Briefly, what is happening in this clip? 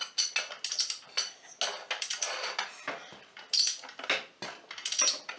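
Irregular sharp metallic clinks of hand tools against steel as a wrench turns a homemade threaded-rod puller to push the drive clutch off a Polaris ATV engine, with a pry bar holding the clutch.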